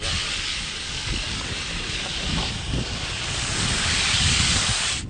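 Red chili spice paste sizzling in a hot wok as a liquid is poured in: a loud hiss that starts suddenly, grows louder over its second half and cuts off abruptly near the end.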